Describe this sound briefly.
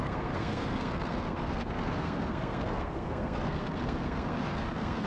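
Kawasaki KLR650's single-cylinder engine running steadily while riding, under heavy wind noise on the microphone.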